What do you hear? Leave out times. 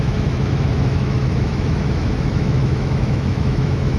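XCMG XCT80 truck crane's diesel engine running steadily: a constant low drone with a fainter steady tone above it.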